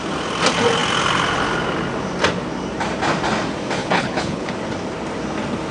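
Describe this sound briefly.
JCB 3DX Super backhoe loader's diesel engine running steadily under hydraulic load as the backhoe bucket digs into loose rock, with irregular clanks and a longer scraping of stones against the steel bucket.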